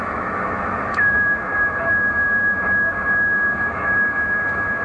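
ICOM IC-725 HF receiver hissing with band noise through its speaker. About a second in, after a click, a carrier near 10 MHz comes in as a steady high-pitched whistle, with faint pips about once a second.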